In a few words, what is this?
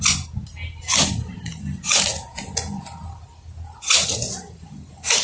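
ferro rod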